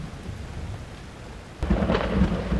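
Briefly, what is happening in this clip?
Thunderstorm.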